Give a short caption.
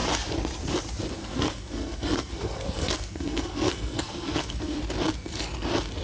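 Close-miked crunching and chewing of soft, crumbly ice, a dense run of small crackling crunches as mouthfuls are bitten and chewed.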